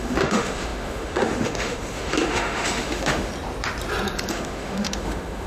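A handful of short rustles and clicks from a handbag being handled and a mobile phone taken out, spread over the first four seconds, with faint room tone behind.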